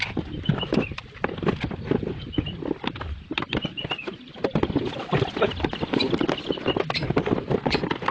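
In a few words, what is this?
workshop handling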